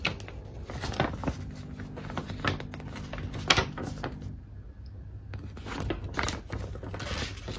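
Folded paper brochure being opened, turned and folded again in the hands, with soft scattered rustles and crinkles of paper.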